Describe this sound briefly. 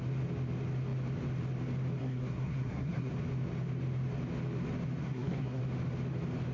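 ATR 42-600 turboprop engine and propeller at taxi power, heard from inside the cabin: a steady, even drone with a strong low hum.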